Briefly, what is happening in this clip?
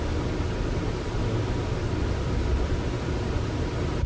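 Steady background room noise: a low hum with a hiss over it and a faint steady tone, no other sound.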